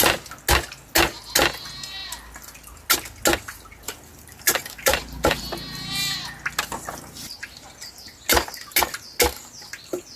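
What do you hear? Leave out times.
Machete blade chopping and splitting bamboo strips on a log: a long series of sharp, separate knocks.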